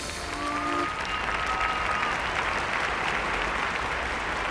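Theatre audience applauding, a steady dense clapping.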